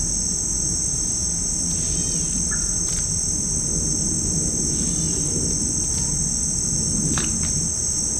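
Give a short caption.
Continuous high-pitched insect chorus of crickets trilling without a break, over a low rumbling background, with a few faint ticks and short chirps scattered through it.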